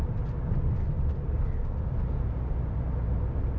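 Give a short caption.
MAN TGX lorry driving steadily on the motorway: an even engine drone and road rumble, with a steady hum over it.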